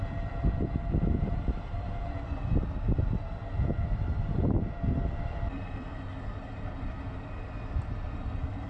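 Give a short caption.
Off-road SUV's engine running steadily, with a constant whine over the drone.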